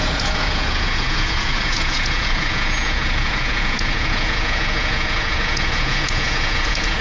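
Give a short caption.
Steady low rumble of a running motor vehicle engine, with a few faint clicks.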